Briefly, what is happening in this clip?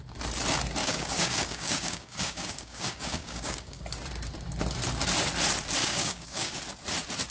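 Continuous crinkling and rustling of the sheeting under a baby as he shifts about on an exam table.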